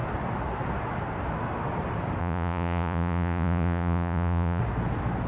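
Steady low rumble and hiss of distant road traffic, with a faint low hum, unchanging throughout.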